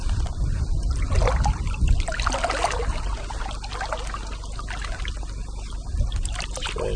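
Shallow seawater trickling and sloshing around a striped bass held by the tail in the surf shallows as it is released, over a steady low rumble.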